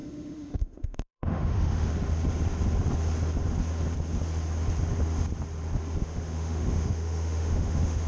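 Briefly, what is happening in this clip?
Small outboard motor driving an inflatable boat at speed: a steady low drone with wind and water spray noise.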